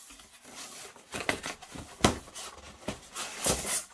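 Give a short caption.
Long cardboard box being handled and opened: irregular knocks, scrapes and rustles of cardboard, with a few sharper knocks.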